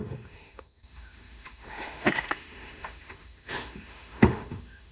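Shovel scooping soil from a pickup truck bed and tossing it into a wheelbarrow: soft scrapes and a few short knocks, the sharpest about four and a half seconds in.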